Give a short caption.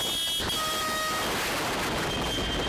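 Heavy wind rush on the microphone and road noise from a moving car.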